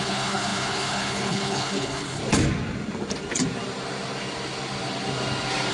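Automated bottle filling and capping machine running with a steady hum of motors and cooling fans. Two sharp knocks come about a second apart near the middle, the first the loudest.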